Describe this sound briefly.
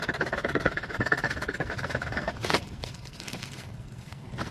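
A lottery scratch ticket being scratched off, the coating scraped away in quick back-and-forth strokes, in long runs broken by a few short pauses.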